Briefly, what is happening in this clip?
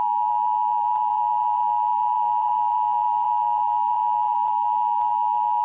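Emergency Alert System tones announcing a severe thunderstorm warning.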